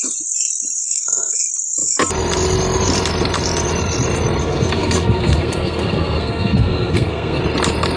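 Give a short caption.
Motorcycle engine running while riding over a rough, bumpy dirt track, with rattles and knocks from the bumps.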